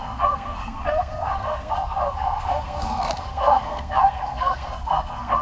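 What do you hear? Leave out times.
Beagles baying on a rabbit's track.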